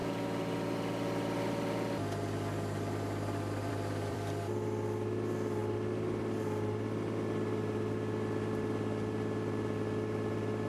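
Mini excavator's diesel engine running steadily while the machine hoists a stone block on a strap, its hum shifting abruptly in pitch twice.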